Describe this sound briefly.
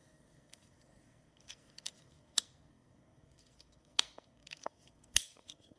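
Cardboard model-kit box and plastic parts being handled on a wooden table.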